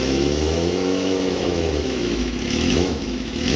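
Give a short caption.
Suzuki GSX-R 1000 inline-four motorcycle engine running through a CS Project aftermarket exhaust: it idles steadily.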